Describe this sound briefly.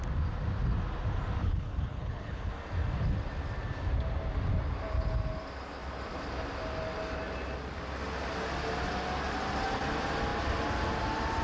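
Diesel engines of Mercedes-Benz dump trucks running as the loaded tippers drive past on a dirt haul road.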